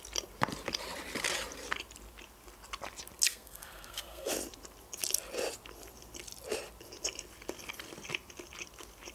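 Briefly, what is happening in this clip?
Close-miked eating of shawarma and instant noodles: chewing with many short, wet mouth clicks and smacks.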